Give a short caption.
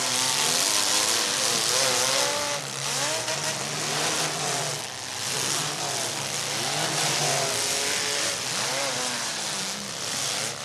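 Several compact demolition derby cars' engines running and revving at once, their pitches rising and falling over one another as the cars push and ram in the dirt.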